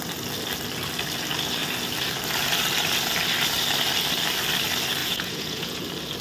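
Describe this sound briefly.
Curry leaves, mustard seeds, cumin and nigella seeds sizzling in hot mustard oil as a tadka, stirred with a spatula.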